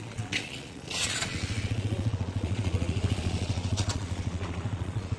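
A small engine running steadily, a low even hum with a fast pulse. A few short scrapes sound over it.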